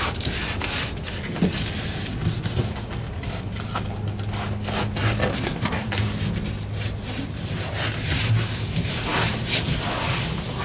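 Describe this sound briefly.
Irregular rubbing and scraping strokes of hands working a sheet of EZ-Cool foil-faced foam insulation, smoothing and pressing it into place.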